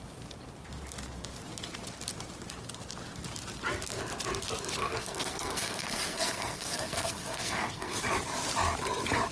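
Dogs growling in a play tug of war, in rough broken bursts that start about three and a half seconds in, with scattered light clicks.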